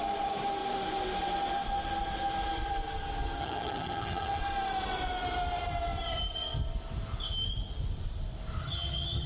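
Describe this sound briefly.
Hanshin Railway electric train slowing down: its motor whine falls in pitch, holds a steady tone.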